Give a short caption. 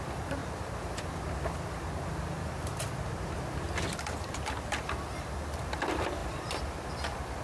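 Pieces of dry bamboo clacking and knocking against each other as they are gathered up and stacked, in irregular sharp clacks.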